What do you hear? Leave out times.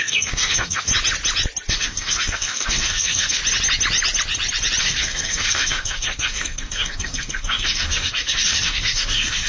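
Mangrove whistler (kancilan bakau) singing.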